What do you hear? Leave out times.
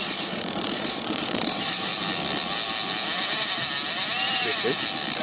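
Shimano Moocher Plus single-action mooching reel's clicker ratcheting rapidly and steadily as the spool turns with a hooked fish on the line.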